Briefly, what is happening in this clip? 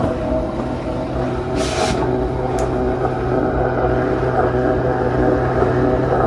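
Brother ScanNCut cutting machine scanning: its feed motor runs with a steady hum, drawing the cutting mat with its fabric panel through the rollers.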